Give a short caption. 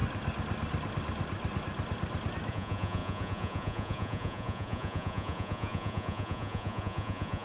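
A vehicle engine idling steadily, with an even, fast pulse that does not change.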